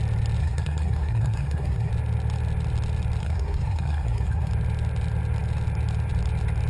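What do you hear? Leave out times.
Cummins diesel pickup engine running low and steady at slow speed near idle, heard from a hood-mounted camera.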